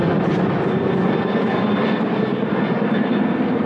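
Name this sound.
engine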